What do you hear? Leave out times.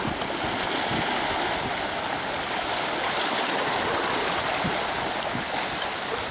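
Small sea waves lapping and splashing against shoreline rocks, with wind noise on the microphone.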